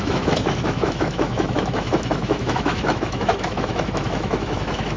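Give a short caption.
Screencore XL jaw crusher running and crushing brick and stone demolition rubble: a steady machine hum under continuous clatter and knocking of rock in the jaws.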